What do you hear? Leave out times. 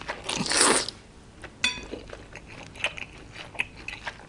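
Close-miked eating of chewy noodles in spicy broth: steady wet chewing throughout, broken by about six loud slurps, the last three coming in quick succession.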